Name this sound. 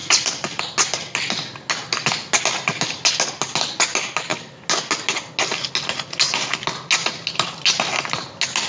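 tap shoes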